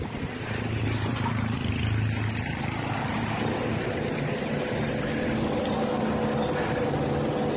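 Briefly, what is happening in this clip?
Wind rushing over the microphone and tyres rolling on tarmac as a road bicycle descends a hill at speed, growing steadily louder as it picks up speed, with a low steady hum underneath.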